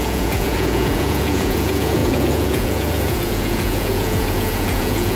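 Steady mechanical running noise of snack-line machinery: a continuous hum and rumble with no distinct events.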